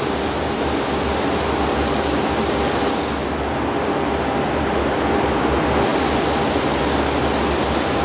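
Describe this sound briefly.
Gravity-feed paint spray gun hissing steadily while spraying clear coat.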